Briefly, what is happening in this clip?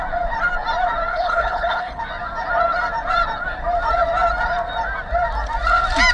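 A dense, continuous chorus of snow goose honks from a large flock, many calls overlapping.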